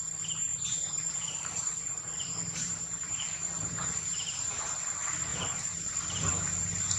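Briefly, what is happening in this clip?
Steady high-pitched insect drone running throughout.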